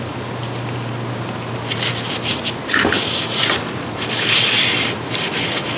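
Sheets of card stock and patterned paper being handled and slid across a table: soft, irregular rustling and scraping, with a sharper tap about two and a half seconds in.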